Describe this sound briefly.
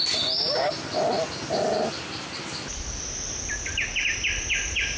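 Woodland ambience: insects keep up a steady high buzz while a bird gives repeated runs of about eight to ten quick, sharp chirps.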